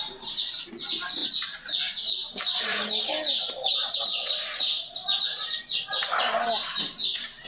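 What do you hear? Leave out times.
Small birds chirping continuously.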